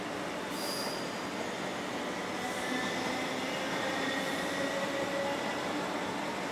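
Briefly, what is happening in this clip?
An approaching train's wheels squealing on curved track: several high, slightly wavering tones over a steady rail rumble.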